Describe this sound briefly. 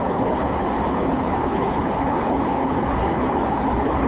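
Bucharest Metro CAF train running, heard from inside the car.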